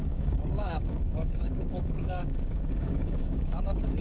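Car driving on a dirt road, its engine and tyres making a steady low rumble heard from inside the cabin.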